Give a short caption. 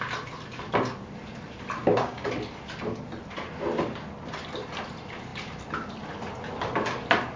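Liquid sloshing in a plastic bucket as it is stirred by hand with a long wooden stick, with irregular knocks, while caustic soda is mixed in until it dissolves.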